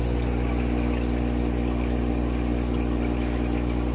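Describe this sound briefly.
Aquarium equipment (sump pump and filter) humming steadily, with a fast, evenly pulsing high-pitched tone over the hum.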